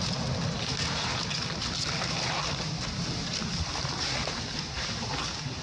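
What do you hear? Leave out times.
Dry leaves crackling and rustling under macaques walking over leaf litter, in short scattered crackles over a steady outdoor hiss.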